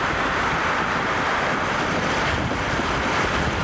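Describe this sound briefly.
Loud, steady rush of wind and road noise from a moving vehicle, with wind buffeting the microphone.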